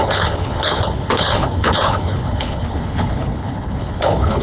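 Hand ratchet clicking as it winds out the caging bolt of a truck's spring brake chamber, caging the spring to release the parking brake. Four quick strokes about half a second apart, then a pause and one more stroke near the end.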